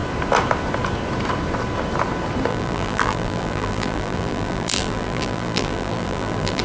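Scattered light clicks and taps of a small screwdriver and the plastic housing of a steam iron being handled on a hard tabletop. The loudest click comes about four and a half seconds in.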